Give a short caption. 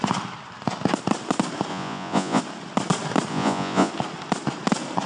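Display fireworks, cakes and aerial shells, firing in rapid succession.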